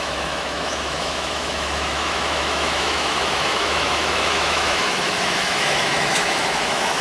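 Electric suburban train running away along the track, heard as a steady low rumble over a noise haze; the rumble drops away about five seconds in.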